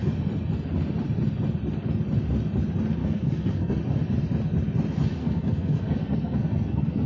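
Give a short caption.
Passenger train running along the track, heard from aboard: a steady low rumble of wheels on rail, with a few sharp clacks over rail joints.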